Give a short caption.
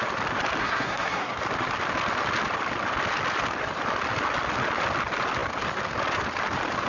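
Passenger train in motion.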